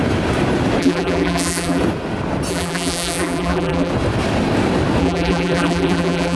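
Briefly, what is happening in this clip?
Loaded coal train's hopper cars rolling past at a grade crossing: a steady, loud rumble with the wheels clacking over rail joints.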